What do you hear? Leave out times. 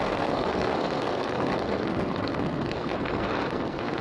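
Airflow rushing over a wing-mounted camera on an aircraft coming in to land, a loud, steady hiss.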